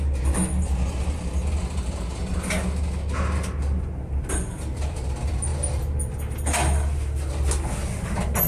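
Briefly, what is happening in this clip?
1989 SamLZ passenger lift with a 4AN-160 hoist motor, running as the car travels: a steady low hum, with scattered clicks and knocks from the car and shaft.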